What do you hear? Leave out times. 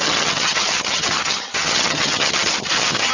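Fireworks going off at ground level: a dense, unbroken run of rapid loud cracks and pops.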